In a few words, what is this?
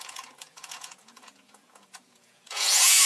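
table saw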